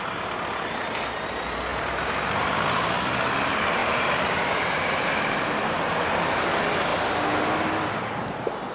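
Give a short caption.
Road traffic at a railroad grade crossing: a car or truck passes.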